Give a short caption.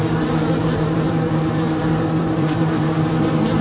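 Honeybees buzzing at a hive entrance as many fly in and out: a steady, even hum.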